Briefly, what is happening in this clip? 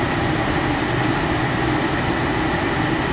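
Steady drone inside a motorhome's cab as it rolls slowly in a queue: engine and running gear at low speed, with a faint steady whine above them.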